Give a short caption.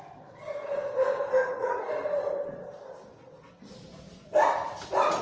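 A dog whining in a drawn-out, pitched whine.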